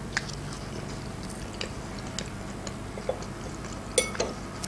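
Eating sounds: scattered small clicks of chewing, then a metal fork clinking against the serving plate about four seconds in.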